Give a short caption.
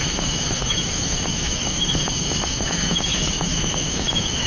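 Night insects, crickets, chirring steadily in several high tones at once, with a faint regular pulse. Over it come soft scattered clicks and rustles as a hook is worked out of a mangrove jack's mouth.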